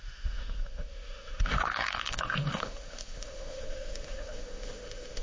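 Water splashing at the sea surface, with a loud burst of splashing and rushing water about one and a half seconds in as the diver goes under. Then underwater: a steady hum and scattered faint clicks.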